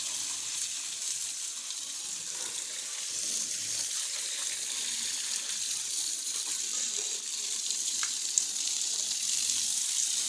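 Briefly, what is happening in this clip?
Water from a garden hose spraying steadily against the tyres and bodywork of a JCB 4CX backhoe loader, a continuous hissing splash.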